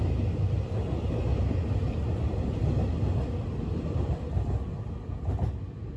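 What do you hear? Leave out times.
Taiwan Railway EMU3000 electric multiple unit pulling out and running past close by: its traction motors give a rising whine as it accelerates over a heavy rumble and clatter of wheels on rail.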